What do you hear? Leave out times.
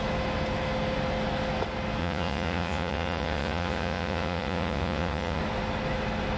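Fire engines' diesel engines running steadily at high revs to drive their water pumps: a continuous loud drone with a steady hum.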